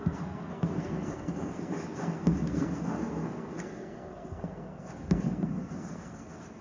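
Chalk writing on a blackboard: scratchy strokes of the chalk across the board, with a few sharper taps as the chalk strikes it.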